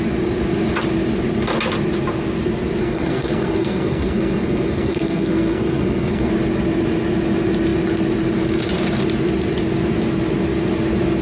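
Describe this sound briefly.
Steady motor hum with a constant pitch from a KitchenAid multicooker's stir tower turning its paddle through a thick rice mixture, with scattered sharp clicks and clacks.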